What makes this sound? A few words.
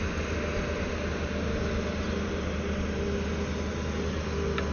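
excavator engine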